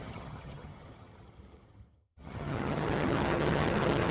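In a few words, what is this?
rushing water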